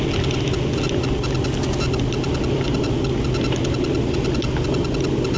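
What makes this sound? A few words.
motor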